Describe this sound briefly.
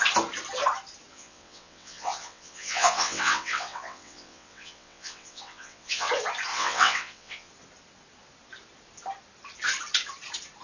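Water sloshing and splashing in a filled bathtub as a person moves about in it, in irregular splashes with short lulls between.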